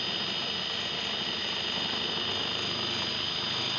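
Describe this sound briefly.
Cordless drill driving a Malco Turboshear FC shear attachment, cutting through a fibre cement sheet: a steady whine with several high tones.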